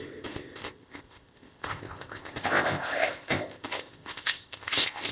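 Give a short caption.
Wrapper of a Panini Contenders basketball card pack crinkling as it is handled and torn open.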